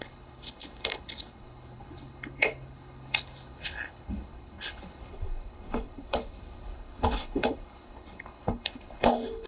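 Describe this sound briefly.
Scattered small clicks and knocks of metal and plastic parts being handled and pressed together as a brake master cylinder is reassembled.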